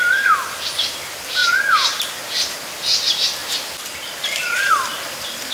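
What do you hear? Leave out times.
Forest ambience.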